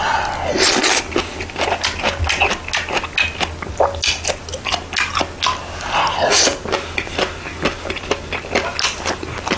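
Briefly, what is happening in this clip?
A person chewing food close to the microphone, with many small wet clicks and smacks.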